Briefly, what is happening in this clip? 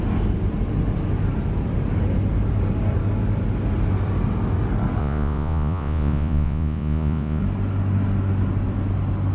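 Engine and road noise inside a moving car's cabin: a steady low drone under a wide rushing noise.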